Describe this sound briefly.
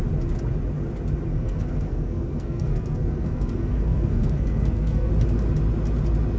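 Suzuki Carry camper driving.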